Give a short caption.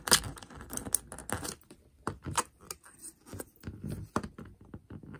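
Paper and cardstock cutouts handled on a table: scattered taps, scrapes and rustles.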